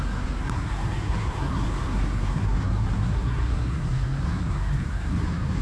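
Steady low rumble of road traffic with a vehicle engine humming, its note rising slightly over the last few seconds. A single sharp click sounds about half a second in.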